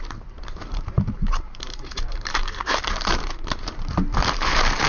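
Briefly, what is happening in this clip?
Foil wrapper of a 2019-20 Upper Deck Series 1 hockey card pack being crinkled and torn open by hand: a run of crackles and snaps.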